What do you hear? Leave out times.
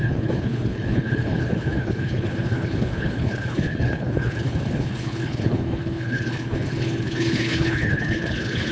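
Car ferry under way.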